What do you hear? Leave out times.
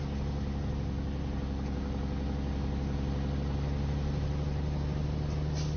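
Motor vehicle engine and road noise while driving: a steady hum whose pitch shifts a couple of times, with a few sharp knocks scattered through.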